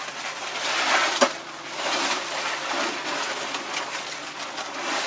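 Rustling and crackling of a cut cucumber vine's leaves and stems being handled, with a sharp click about one and a half seconds in.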